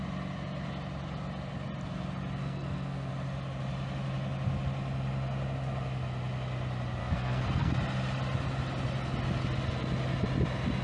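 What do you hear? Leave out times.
Caterpillar C12 inline-six turbo diesel in a Freightliner FLD120 semi truck idling steadily.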